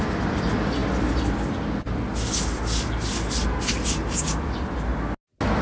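Sheets of coloured metallic foil being crushed in a glass bowl, first pressed with a potato masher, then crumpled by hand with a run of sharp, crisp crinkles in the middle. The sound cuts out briefly near the end.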